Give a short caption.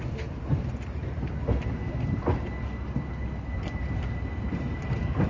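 British Rail Class 313 electric multiple unit standing at the platform with its equipment running.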